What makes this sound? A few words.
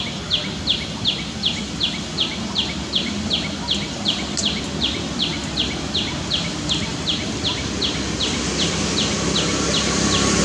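chirping animal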